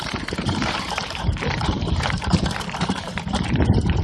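Wind buffeting the microphone of a camera riding on a moving mountain bike, over the rumble and small rattles of the bike rolling along an unpaved path.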